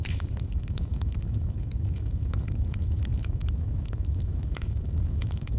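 Wood fire burning, crackling with irregular sharp snaps and pops over a low, steady rumble; a few pops stand out louder than the rest.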